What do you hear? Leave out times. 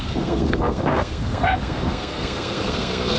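Wind buffeting the microphone in flight, with a paramotor's engine and propeller droning underneath.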